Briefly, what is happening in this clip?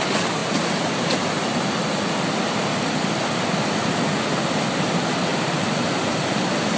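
Water rushing steadily through freshly opened dam floodgates and spilling down the spillway, released to lower the pond level.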